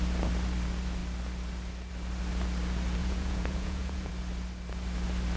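Steady hiss and low hum of an old film soundtrack, with a few faint ticks.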